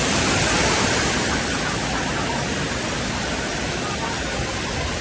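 Heavy cascade of water from a water park play structure pouring down and splashing onto a flooded floor: a steady rushing hiss that eases slightly after the first second or two.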